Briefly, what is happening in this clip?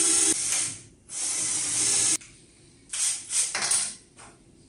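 Cordless drill-driver running on screws in a wooden frame.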